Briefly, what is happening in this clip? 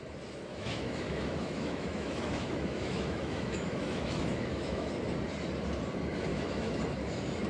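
Freight train of loaded double-deck car-carrier wagons rolling past close by, its wheels clattering on the rails.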